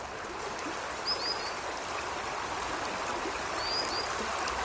Scottish Borders, UK - Leaderfoot
On a hot world listening day, welcome cool of Leaderfoot.
The busy A68 almost out of earshot
United Kingdom, European Union, 18 July 2013, 15:00